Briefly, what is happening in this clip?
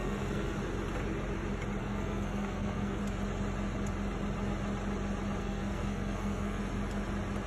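Tow truck engine idling steadily, with a few sharp metallic clicks as the wheel-lift strap and its hook hardware are handled and fitted around a car tyre.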